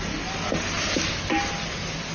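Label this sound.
stirring pot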